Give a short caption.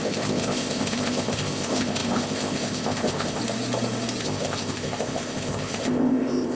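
Pressure canner on the stove holding about 11½ pounds: a steady hiss and boil with a fast, fine rattle over a low hum.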